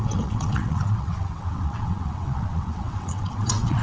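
Cocker spaniel puppy chewing a small treat: faint, scattered crunching clicks over a low steady room hum.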